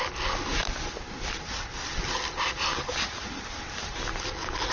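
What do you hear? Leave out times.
Kitchen knife slicing a raw fish fillet into sashimi on a bamboo cutting board: short drawing strokes through the flesh and light scrapes and taps of the blade on the board.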